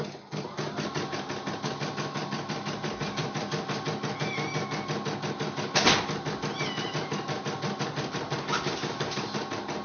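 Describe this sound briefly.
CNY E900 computerized embroidery machine stitching a design at a rapid, even rhythm.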